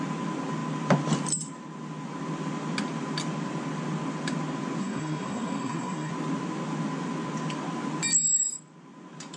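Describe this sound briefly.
Hand tools clicking and clinking against metal on the front brake-line fittings and caliper, over a steady background hum.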